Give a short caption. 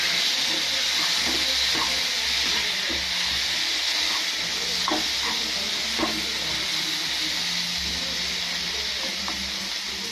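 Chopped tomatoes and onions sizzling steadily in a frying pan as they are stirred, with a few brief scrapes and taps of the spatula against the pan.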